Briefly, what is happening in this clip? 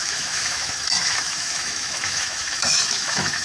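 Shrimp frying in butter, cream and garlic in a metal wok, sizzling steadily as a metal spatula stirs them, with scattered clicks and scrapes of the spatula against the pan.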